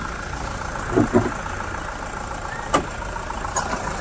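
Maruti Suzuki Ertiga CNG's four-cylinder engine idling steadily under the open bonnet, a low, even hum. A single sharp click comes near the end.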